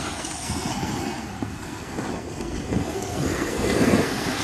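Wind buffeting the microphone: an uneven low rumble with no steady pitch.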